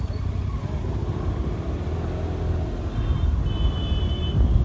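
City street traffic heard from a moving scooter: a steady low rumble of engines and road noise, growing louder near the end, with a few brief high-pitched tones from about three seconds in.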